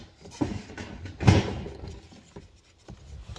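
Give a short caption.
Handling clatter: metal trays and other items knocking against each other and the sides of a plastic storage tote as they are lifted out.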